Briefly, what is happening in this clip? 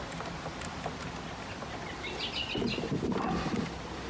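Hand ratcheting screwdriver driving screws into the wooden crate's plywood panels.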